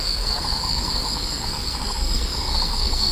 油茶園, 五城村 Yuchih Township - Birds called
Birds called, Insects sounds
Yuchi Township, 華龍巷43號, May 2016